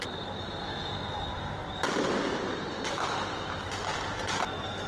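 Police gunfire: sharp, irregular shots, one just after the start, a quick cluster about two seconds in, then several more over the next few seconds, over a steady din of the street.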